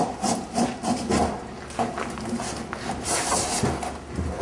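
Electrical wire being pushed by hand up through the wire chase of a structural insulated panel, rubbing and scraping against the panel in uneven strokes, with handling noises.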